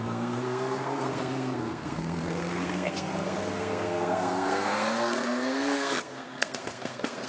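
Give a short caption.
Sports car engines accelerating hard away, revving up through the gears in several pulls.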